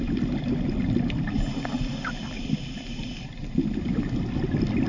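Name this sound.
scuba regulator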